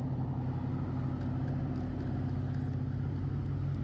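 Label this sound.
boat engine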